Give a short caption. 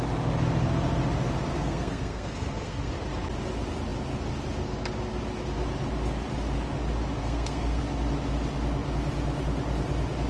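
Inside a moving semi-truck's cab: the engine's steady low drone under a constant hiss of tyres and spray on a rain-soaked highway.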